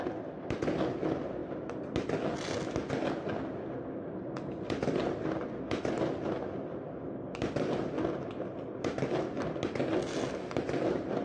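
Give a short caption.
Fireworks display: a continuous barrage of bangs and crackling, with many shells going off in quick succession and no pause.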